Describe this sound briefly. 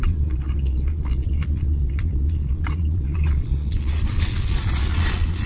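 Close-up chewing and biting on a Wendy's Jalapeño Popper chicken sandwich, with many small crunches and wet mouth clicks, over a steady low rumble in the car.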